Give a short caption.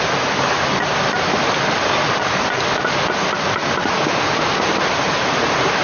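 Steady rush of running water.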